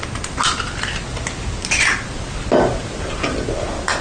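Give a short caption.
Eggs being cracked open with a kitchen knife.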